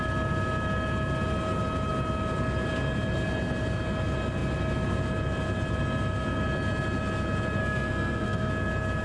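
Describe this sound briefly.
Helicopter heard from inside its cabin in steady cruising flight: the engine and rotor make a constant drone, with a steady high turbine whine over it.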